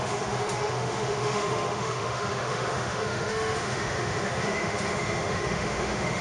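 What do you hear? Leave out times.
Diesel railcar's engine and drivetrain running as the train gathers speed, heard from inside the car.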